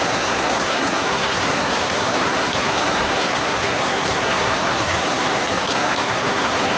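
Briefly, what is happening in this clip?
Heavy rain falling steadily, with scattered sharper drop ticks.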